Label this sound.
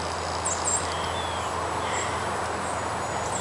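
birds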